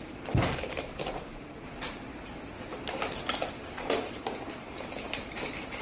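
Hand tools knocking and clinking against each other, with rustling of a fabric backpack, as tools are pulled out of the bag. A sharp knock about half a second in is the loudest, followed by scattered lighter clicks and knocks.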